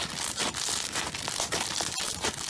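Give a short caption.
Foam-bead slime (floam) being squeezed, stretched and pressed by hand, crackling in repeated bursts as the beads squish against each other.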